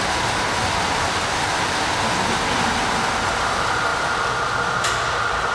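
Steady whirring hiss of a group of exercise bikes and cross-trainers being pedalled hard together. About four and a half seconds in, the sound shifts: the highest hiss drops away and a steady hum gets stronger.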